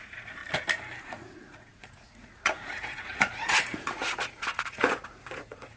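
Scattered light clicks and taps as small plastic friction toy trucks are handled and pushed against a cardboard ramp.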